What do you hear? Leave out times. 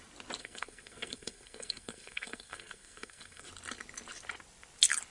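Close-miked chewing of sauce-coated seafood boil meat, with wet mouth and lip smacks and clicks throughout.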